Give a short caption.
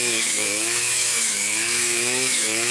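Blade Alpin 520 two-stroke brush cutter running hard, its metal blade cutting thick tall grass.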